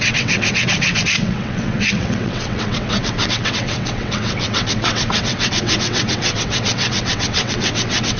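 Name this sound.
nail file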